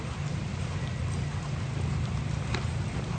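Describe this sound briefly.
Hoofbeats of a ridden horse moving around a dirt arena, over a steady low rumble.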